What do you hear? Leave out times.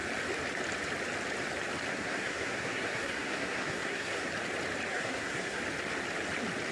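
Shallow mountain stream running over a rocky bed: a steady rush of water.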